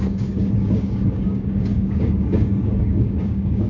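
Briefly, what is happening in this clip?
Duronto Express passenger train running: a steady rumble with a constant low hum, and scattered clicks and knocks from the wheels and running gear.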